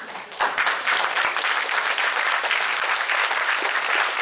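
Audience applauding: many people clapping together, starting suddenly and holding steady.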